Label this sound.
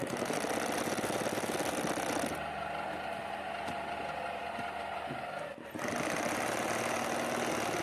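sewing machine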